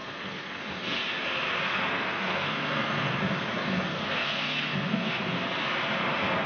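A steady, loud rushing noise like a jet aircraft passing, with no clear tune, swelling louder about a second in.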